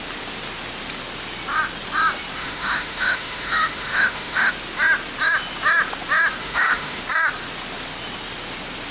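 A bird calling: a rapid series of about a dozen short, harsh calls, roughly two a second, getting louder to the last and loudest call, then stopping.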